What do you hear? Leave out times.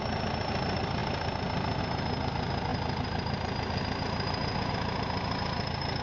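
Diesel engine of a ChTZ T-130/T-170-series crawler bulldozer running steadily under load as it pushes soil, with a high whine above it that wavers slightly in pitch.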